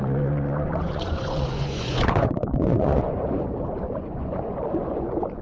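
A boat's motor running steadily, then a sharp knock about two seconds in, after which the hum gives way to rushing water and wind noise.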